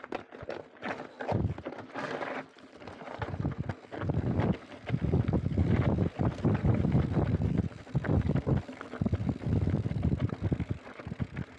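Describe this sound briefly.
Mountain bike riding down a rough gravel trail: tyres crunching over loose stones and the bike rattling over the bumps.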